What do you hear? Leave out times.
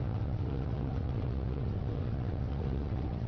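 Tractor engine working under load and a Sipma Z224 small square baler running off its PTO shaft, picking up and pressing hay, heard from inside the tractor cab as a steady, loud mechanical din.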